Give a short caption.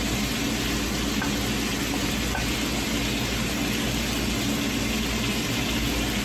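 Chunks of beef brisket sizzling as they brown in hot oil in a frying pan: a steady frying hiss with a few scattered clicks.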